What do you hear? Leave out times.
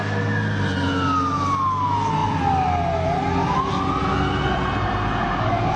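Fire truck sirens.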